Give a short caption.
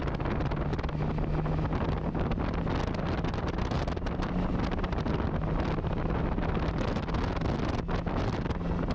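Yamaha MT-09 Tracer's three-cylinder engine running at a steady road speed under heavy wind rush on the microphone while riding.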